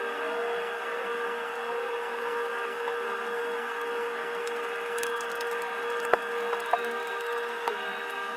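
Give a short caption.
A few sharp clicks of wooden chopsticks against a glass plate.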